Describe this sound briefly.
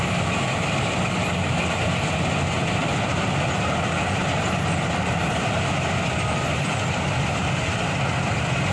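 Dasmesh tractor-mounted combine harvester running steadily as it cuts and threshes ripe paddy: an unbroken engine and machinery drone with a faint steady whine above it.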